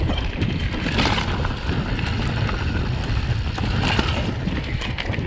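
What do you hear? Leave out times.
Wind noise buffeting the camera microphone while a mountain bike is ridden along a wooded trail, with short knocks and rattles from the bike going over bumps.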